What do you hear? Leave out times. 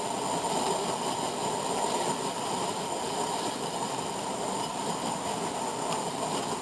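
HO scale model coal train of hopper cars rolling steadily past, its small metal wheels running on the track with a continuous rolling rattle.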